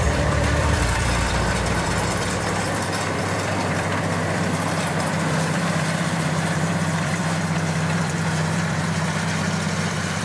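Tractor engine running steadily with an even drone, fading out at the very end.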